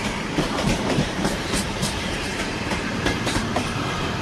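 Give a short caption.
ED4M electric multiple unit passing close by, its wheels clicking over rail joints. The sound builds as the train arrives, stays loud while the cars go past, and fades as the last car moves away.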